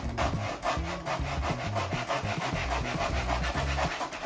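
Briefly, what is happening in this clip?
3D-printed plastic handsaw sawing through a block of styrofoam with quick, even back-and-forth strokes.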